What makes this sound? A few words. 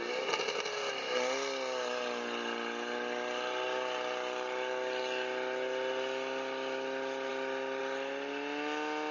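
fire pump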